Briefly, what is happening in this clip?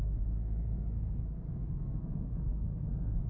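VW Golf GTD's 2.0 TDI four-cylinder diesel engine running under way with steady tyre and road rumble, the engine note shifting in pitch several times as the car drives on.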